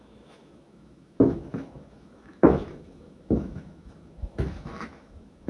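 Footsteps walking along the aisle floor of an old passenger rail car: five heavy steps about a second apart, starting about one and a half seconds in.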